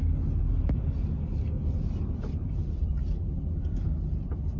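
Steady low rumble of road noise heard inside a moving car's cabin, with a single short click about half a second in.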